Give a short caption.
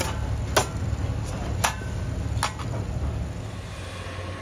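Steel shovel blade clanking against a red-hot cast brake disc and the coals around it.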